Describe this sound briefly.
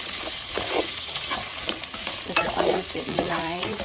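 Chopped bell peppers, onions and carrots frying in hot olive oil with a nice sizzle, stirred with a spatula that scrapes and squeaks across the pan.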